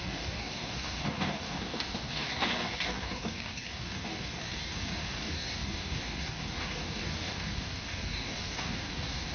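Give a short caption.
Komatsu PC210LC excavator's diesel engine running steadily under load as it digs and swings.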